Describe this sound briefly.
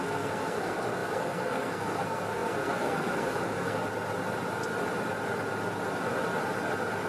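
Steady drone of a small propeller airliner's engines and propellers heard from inside the cabin during the landing approach, a constant hum with a thin high whine running through it.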